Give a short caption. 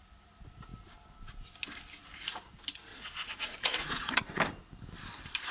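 Metal tools and parts clinking and rattling during hand work on a car engine.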